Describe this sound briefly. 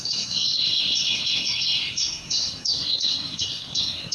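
Several songbirds singing at once.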